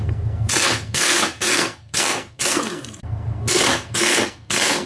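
Impact wrench hammering in short bursts, about eight in quick succession, as it loosens the bolts that hold a lawn mower engine to its deck.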